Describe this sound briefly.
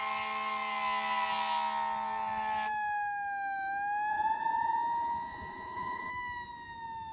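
Fire engine responding with its siren wailing, slowly rising and falling in pitch.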